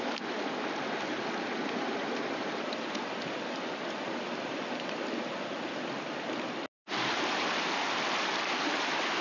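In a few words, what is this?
river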